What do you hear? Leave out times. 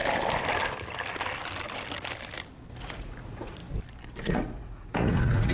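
Scattered knocks and clatters of drink preparation.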